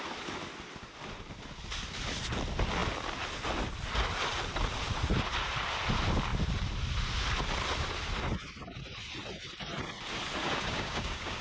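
Wind buffeting the microphone over the hiss and scrape of a splitboard sliding across snow, with a brief lull about eight and a half seconds in.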